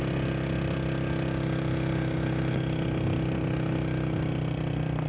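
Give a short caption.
Motorcycle engine running under way.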